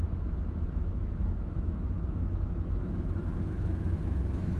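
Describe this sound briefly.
Diesel train on the Philippine National Railways line running with a steady low engine drone.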